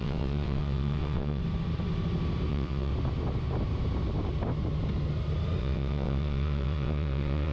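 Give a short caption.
2020 Honda Gold Wing's flat-six engine running steadily under way, mixed with wind rushing over the microphone.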